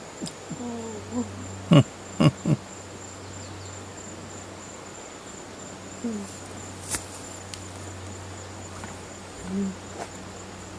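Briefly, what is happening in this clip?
Bush ambience: a steady, high-pitched, finely pulsing insect trill over a low steady hum.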